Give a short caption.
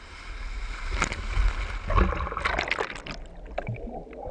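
Breaking surf and whitewater rushing around an inflatable raft.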